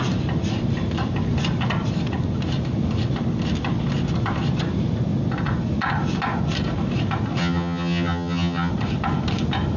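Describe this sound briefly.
Hand screwdriver driving down the screws of a metal swivel bracket and grommet kit: scattered small clicks and metallic taps.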